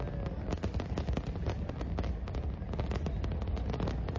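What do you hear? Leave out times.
Fireworks display: a dense, rapid stream of crackling pops from crackle stars over an unbroken low rumble of bursting shells.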